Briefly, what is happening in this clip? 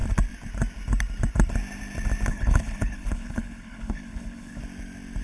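Motorcycle riding slowly over a rough gravel track: a steady engine note under constant irregular knocks and rattles from the bike going over stones, with a heavy low rumble throughout.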